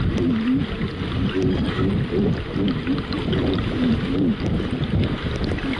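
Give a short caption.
Churning, bubbling water heard through a submerged camera's microphone as swimmers kick and stroke past overhead.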